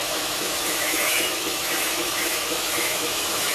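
A steady hiss of rushing air, like a fan or blower, with gentle repeated swells.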